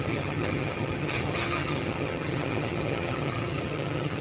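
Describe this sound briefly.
Steady hum and airy rush of an open refrigerated display case's cooling fans.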